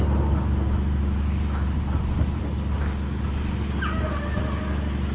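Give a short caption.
A motor vehicle's engine running steadily with a low, even hum.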